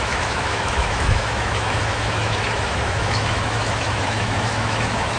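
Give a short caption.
Steady rain falling, with scattered individual drops striking close by, over a steady low hum.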